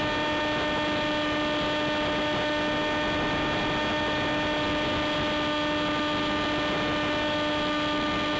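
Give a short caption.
RC model airplane's motor running steadily at high throttle, heard loud and close from the onboard camera.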